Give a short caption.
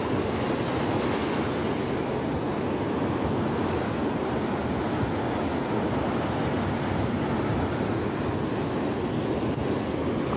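Ocean surf breaking and washing up the beach in a steady wash, with wind buffeting the microphone.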